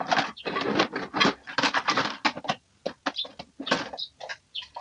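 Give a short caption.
Washing dishes by hand at a kitchen sink.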